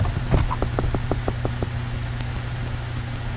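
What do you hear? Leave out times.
Computer keyboard and mouse clicks: scattered single clicks.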